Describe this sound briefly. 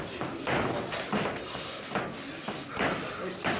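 Sharp slaps and thuds of boxing gloves striking, about ten scattered single hits.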